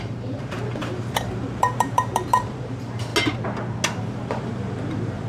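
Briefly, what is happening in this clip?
Stainless-steel scoop clinking against a steel bowl while shredded chicken is scooped.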